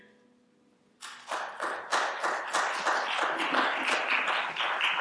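The last sung note fades out, and after about a second of quiet, applause breaks out and keeps going steadily.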